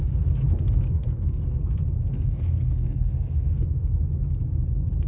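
Steady low rumble of a car driving slowly, heard from inside the cabin: engine and tyre noise on the road.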